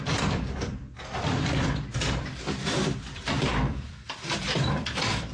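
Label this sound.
wood stove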